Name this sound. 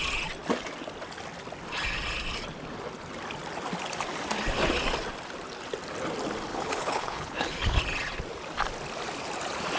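waves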